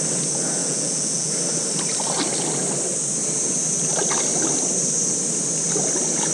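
A person wading through shallow, weed-covered water, with scattered small splashes and swishes as the legs push through water and floating water chestnut plants.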